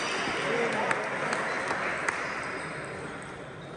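Table tennis ball hit and bouncing during a rally: a sharp click with a short ringing ping right at the start, then two more sharp clicks about a second apart, as the rally ends. A steady murmur of voices carries on underneath.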